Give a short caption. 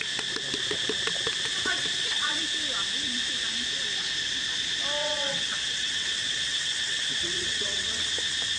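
Steady high-pitched drone of an insect chorus, unbroken throughout.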